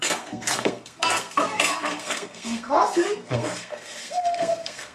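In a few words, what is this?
dishes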